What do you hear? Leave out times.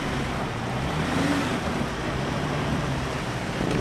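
Mitsubishi L200 pickup's engine running under load as it is winched forward out of deep muddy ruts.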